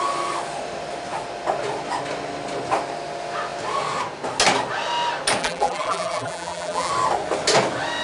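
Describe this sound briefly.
3-spindle PORTACENTER CNC machining center running through its moves.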